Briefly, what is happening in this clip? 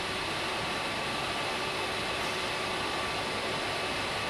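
Riello VFX 300 rotary transfer machine working a brake master cylinder body: the machining spindle running with a tool in the part, a steady hiss with a faint high whine.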